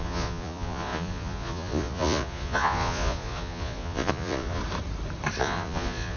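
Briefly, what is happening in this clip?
Low room sound with scattered faint clicks and knocks, the handling noise of small movements close to the microphone.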